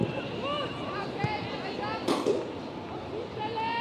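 Pitch-side sound of a women's football match: players' voices calling out over a low crowd murmur, with a few sharp thuds of the ball being kicked, the loudest about two seconds in.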